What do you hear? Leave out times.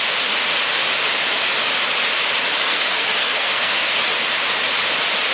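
River water rushing through a narrow rocky gorge below a dam after torrential rain: a steady, even hiss of fast, turbulent water with no breaks.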